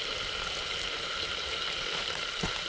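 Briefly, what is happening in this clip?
Beef stir-frying in a pan: a steady sizzle with a few scattered pops.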